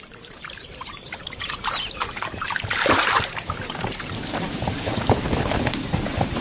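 Outdoor nature ambience: small birds repeat short, high, falling chirps, over water trickling and pouring. A louder falling sound comes about two and a half seconds in, and soft low taps follow in the second half.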